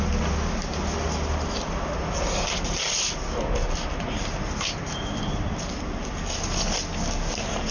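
Newspaper pages rustling and crinkling as the paper is handled and turned, in scattered short crackles, with the loudest rustle about three seconds in.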